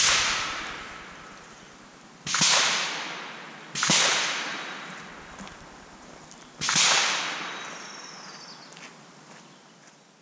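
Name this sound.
gunshot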